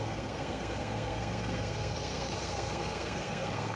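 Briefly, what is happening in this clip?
Helicopter flying near: a steady engine and rotor drone.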